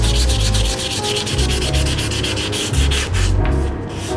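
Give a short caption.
Sandpaper rubbed by hand over the painted body panel of a Honda C70 motorcycle, quick back-and-forth sanding strokes that run on steadily.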